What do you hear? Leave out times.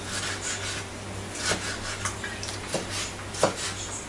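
Kitchen knife slicing tomatoes on a cutting board: quiet cutting with a few sharp taps of the blade against the board.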